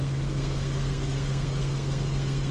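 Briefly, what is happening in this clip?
Helicopter engine and rotors running, a loud, steady drone with a strong low hum.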